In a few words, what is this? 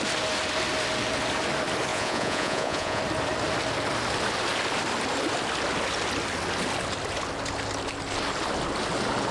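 rapids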